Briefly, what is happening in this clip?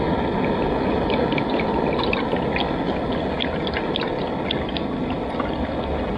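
Water poured from a bottle into a small metal camp cup.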